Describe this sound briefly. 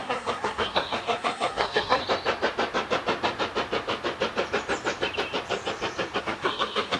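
Steam locomotive approaching with a fast, even chuffing of its exhaust beats, growing louder as it nears.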